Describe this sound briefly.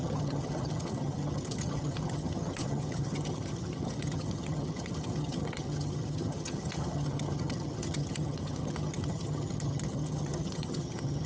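Wood fire crackling in a fireplace: a steady low burning sound with irregular sharp pops and snaps.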